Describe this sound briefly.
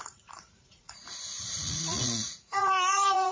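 A person snoring.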